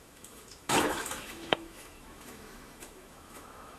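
A short splash of water about a second in, fading over half a second, then a single sharp click with a brief ring.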